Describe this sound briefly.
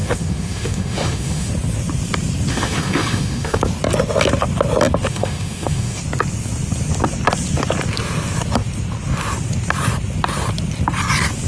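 Wood campfire crackling.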